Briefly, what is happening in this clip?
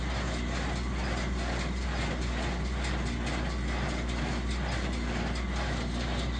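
A tractor engine running steadily under load, driving a New Holland small square baler that picks up a windrow of hay, with the baler's mechanism clacking rhythmically. This is the baler making its first bale.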